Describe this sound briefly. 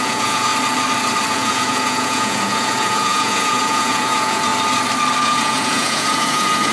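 Bomar Individual 510.330 GA horizontal metal-cutting bandsaw running and cutting through a round metal bar. It makes a steady mechanical whine with no breaks.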